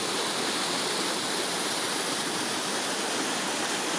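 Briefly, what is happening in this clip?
Small waterfall pouring into a pool: a steady, even rush of falling water.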